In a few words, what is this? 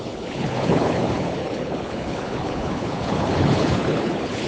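water waves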